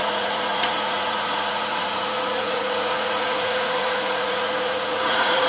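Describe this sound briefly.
Vacuum cleaner running steadily as its nozzle is worked over a cat's fur: a constant motor whine over a rushing hiss, the whine rising slightly in pitch now and then.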